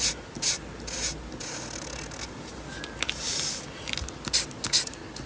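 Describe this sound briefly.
Marker nib rubbing across paper in many quick, irregular back-and-forth strokes as an area is coloured in.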